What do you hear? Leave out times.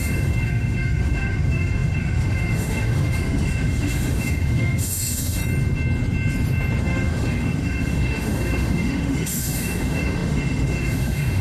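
Double-stack container freight train rolling past at close range: a steady, heavy rumble of wheels on rail, with a few steady high tones held throughout.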